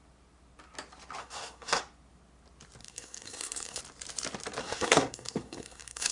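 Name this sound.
plastic packaging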